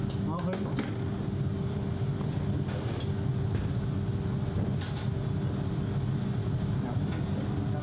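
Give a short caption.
Restaurant kitchen ambience: a steady machine hum under scattered sharp clinks and taps of utensils and plates on a steel counter, with faint voices in the background.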